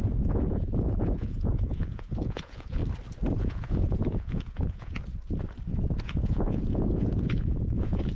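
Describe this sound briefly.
Footsteps on a rocky path: irregular sharp clicks and scuffs of boots and trekking poles on stones, over a steady wind rumble on the microphone.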